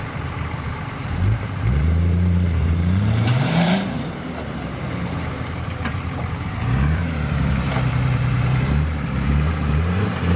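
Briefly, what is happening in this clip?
Four-wheel-drive SUV engine revving up and falling back in repeated surges as it climbs a steep dirt bank under load.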